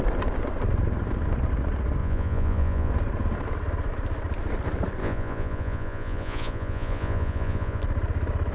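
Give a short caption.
KTM 390 Adventure's single-cylinder engine running steadily as the motorcycle rides along a gravel track.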